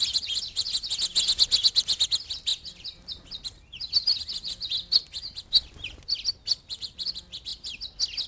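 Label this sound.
songbirds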